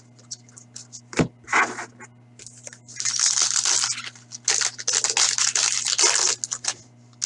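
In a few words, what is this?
card pack wrapper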